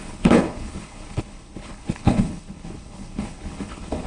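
Pop! figure boxes in clear plastic protector cases being handled and set down on a table: a few light knocks and taps, the first, under half a second in, the loudest.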